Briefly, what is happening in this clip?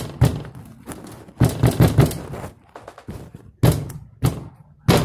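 A hand slapping and pounding food on a glass stovetop to mash it: a string of sharp thuds and slaps at uneven intervals.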